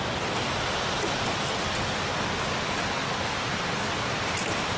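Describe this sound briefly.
Steady rush of river water, with a few faint clicks.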